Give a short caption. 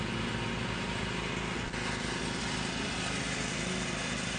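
Small petrol engine running steadily at an even speed, with no change in pitch or level.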